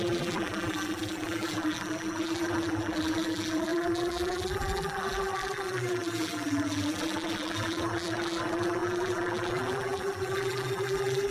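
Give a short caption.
Brushless motors and 5-inch propellers of an FPV quadcopter whining, heard from the camera on board; the pitch rises and falls smoothly as the pilot works the throttle, over a steady hum and rushing air.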